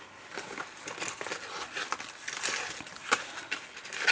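Paper and card rustling as the flaps and pages of a handmade lap-book journal are handled and turned, with a few soft clicks and taps.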